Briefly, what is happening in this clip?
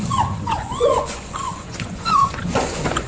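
Six-week-old Doberman puppies giving several short, high yips and whines in quick succession while tugging and play-fighting over a rope toy.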